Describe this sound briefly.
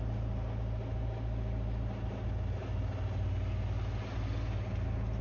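Motor vehicle engine running while under way, loud and steady.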